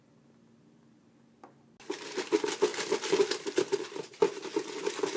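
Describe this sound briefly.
Foil blind bags shaken and tumbled around inside a plastic bucket to mix them up.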